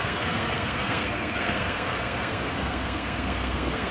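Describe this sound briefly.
Ocean surf breaking over rock ledges and washing through the channels between them: a steady rushing noise.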